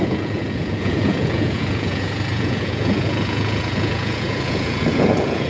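A road vehicle's engine running steadily as it travels along a road, under a dense rushing noise.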